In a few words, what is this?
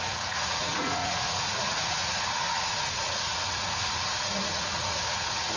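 deep frying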